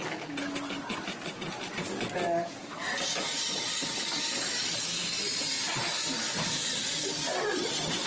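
Moway robot's small geared drive motors whirring faintly as it drives along the line track, with light ticking; a steady hiss comes in about three seconds in.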